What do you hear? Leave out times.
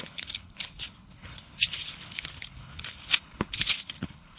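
Nylon stuff sack rustling and crinkling as a bundle of folded aluminium tent poles is drawn out of it and set down.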